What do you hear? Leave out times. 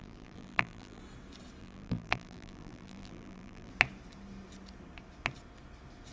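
Diamond-painting drill pen pressing drills onto the canvas.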